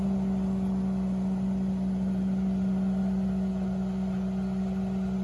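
Mini-excavator's diesel engine running steadily at idle, a constant droning hum.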